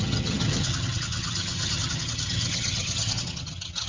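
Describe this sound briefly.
Engine of a drag-style gasser car running at low revs as it rolls slowly past, with a steady deep rumble.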